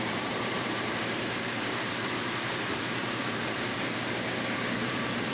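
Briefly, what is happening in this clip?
A grain mill with a hopper-fed round grinding housing running steadily. It gives an even, loud grinding noise over a constant low hum.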